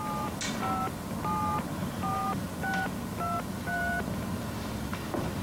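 A touch-tone telephone being dialed: seven short two-tone keypad beeps, about half a second apart, with a sharp click near the start.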